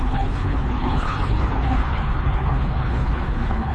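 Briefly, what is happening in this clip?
A car's engine heard from inside the cabin while drifting, its revs rising and falling over and over under a heavy steady rumble, with tyres skidding on the track surface.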